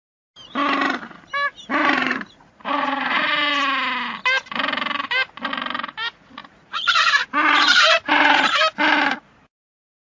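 King penguins calling: a string of pitched, warbling calls starts about half a second in, each lasting under a second, with one longer call running from about two and a half to four and a half seconds in.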